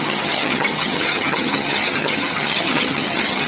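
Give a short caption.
High-speed paper cup making machines running: a steady mechanical clatter with evenly repeating clicks as the cup-forming turret cycles.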